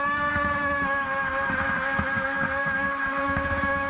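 Brushless electric motor of an RC mono racing boat running at steady speed, a high whine holding nearly one pitch, over rough rushing noise of water and wind.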